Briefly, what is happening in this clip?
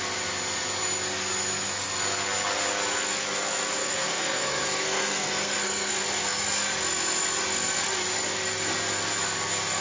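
Electric 450-size RC helicopter hovering: steady whine of its electric motor and gears over the whoosh of the main rotor.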